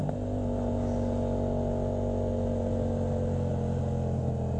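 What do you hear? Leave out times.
Yamaha motorcycle engine heard from the rider's seat, pulling uphill in third and fourth gear.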